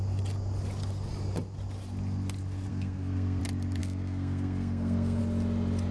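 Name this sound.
engine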